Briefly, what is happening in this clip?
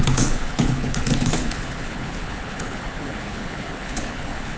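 Typing on a computer keyboard.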